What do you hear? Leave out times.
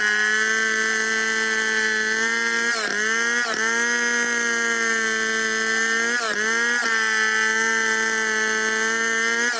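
Two-stroke chainsaw running at full throttle while ripping a santol log lengthwise into lumber, freehand.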